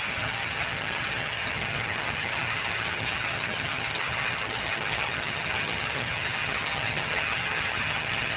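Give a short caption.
Steady sizzle of raw chicken pieces frying in oil with sautéed garlic and onion in a wok over a low flame, with a few faint clicks.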